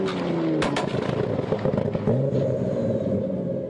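BMW E30's engine revved hard while standing still, with several sharp exhaust pops and cracks in the first second, then held at steady high revs through a loud, free-flowing exhaust.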